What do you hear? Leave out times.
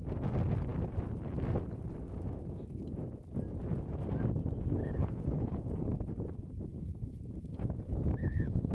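A large herd of Somali goats moving past at close range: a dense, continuous shuffle and patter of many hooves on dry ground and bodies pushing through dry scrub.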